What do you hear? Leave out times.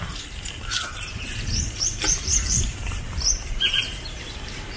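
Birds chirping.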